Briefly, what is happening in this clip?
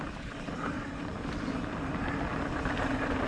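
Mountain bike rolling fast down dirt singletrack.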